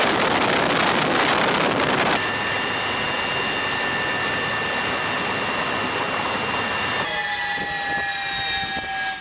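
Military helicopter heard from inside its open-door cabin: a loud, steady rush of wind and rotor noise with a high turbine whine. The sound changes abruptly twice. After the second change, a whine falls slowly in pitch and a few clicks are heard.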